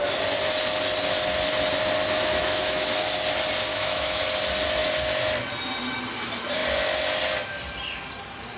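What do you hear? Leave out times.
A pressure washer spraying snow foam through a foam lance: a steady hiss with a steady hum from the machine.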